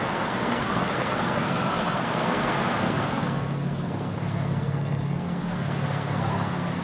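Water rushing along the hull of a cargo barge as it pushes its bow wave through the Danube. About three and a half seconds in the rush drops away and a steady low boat-engine hum takes over, with a few faint high chirps from a European goldfinch.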